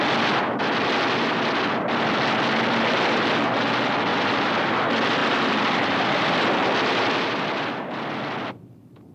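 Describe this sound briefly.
Aerial-battle soundtrack: aircraft engines running together with machine-gun fire, loud and continuous.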